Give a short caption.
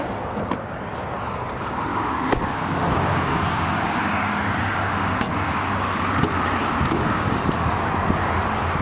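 Clicks and knocks from a pickup's door handle and latch as the door is worked.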